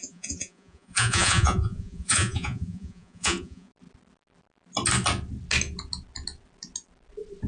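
Computer keyboard keys clicking in short irregular bursts, a few strokes heavier than the rest.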